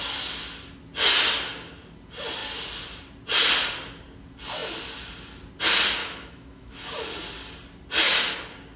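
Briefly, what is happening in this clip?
A woman doing deep rhythmic belly breathing as a pranayama exercise.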